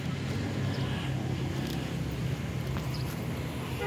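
A steady low engine drone, with a brief high pitched tone just before the end.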